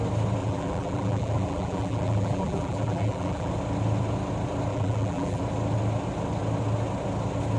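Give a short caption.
City route bus's diesel engine running steadily, heard from on board, with a low hum that pulses gently and holds the same pitch throughout.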